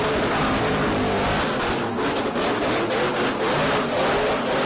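A drift car's engine revving hard with its pitch wavering up and down, over the noise of rear tyres spinning and screeching through a smoky donut. There is a stretch of rapid pulsing in the middle.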